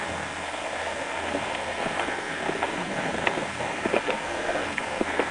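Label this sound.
footsteps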